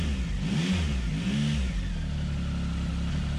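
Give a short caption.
A Triumph Speed Triple 1050's three-cylinder engine idles steadily.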